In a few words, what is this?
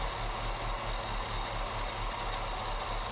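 car engine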